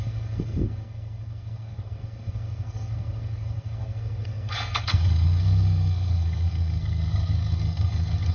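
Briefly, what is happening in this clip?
Benelli TRK 502 X parallel-twin engine idling through its stock silencer.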